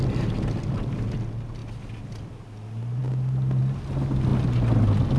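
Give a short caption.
Car engine and tyre noise from inside the cabin while driving on a slushy road.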